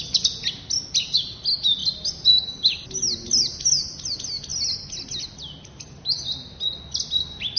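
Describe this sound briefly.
White-eye (Zosterops) singing: a continuous, fast run of high chirps and twitters with hardly a pause.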